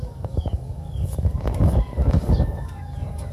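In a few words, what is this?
pigeon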